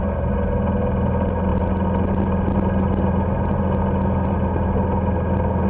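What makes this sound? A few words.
golf cart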